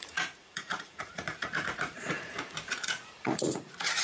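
Hands handling and turning over a perforated aluminium avionics chassis: a series of irregular light clicks and knocks, a few sharper ones near the start and toward the end.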